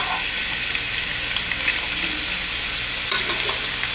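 Chopped red onion frying in hot oil in a frying pan: a steady sizzle with small crackles. A single sharp tap sounds a little past two and a half seconds in.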